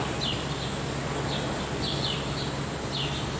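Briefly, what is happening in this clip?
Small songbirds chirping.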